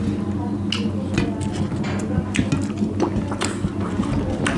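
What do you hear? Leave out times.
Two people eating rice by hand from steel plates: close chewing with many small, sharp mouth clicks, and fingers mixing rice against the plates. A steady low hum runs underneath.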